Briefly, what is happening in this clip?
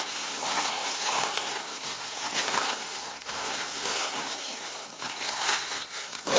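Hands rummaging through crinkle-cut shredded kraft paper packing filler in a cardboard box: dense rustling and crinkling of the paper strands.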